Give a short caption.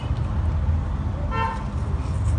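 A steady low vehicle rumble.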